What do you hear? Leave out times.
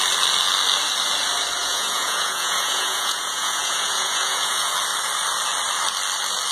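Electric toothbrush with a round oscillating head running steadily against a cat's teeth and cheek, a continuous high-pitched whirring buzz.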